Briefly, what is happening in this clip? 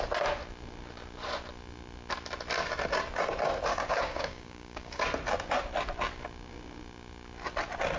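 Rolling pizza-cutter wheel slicing through a super-thin, crispy bar-pie crust, crunching and crackling in several separate cuts with short pauses between them.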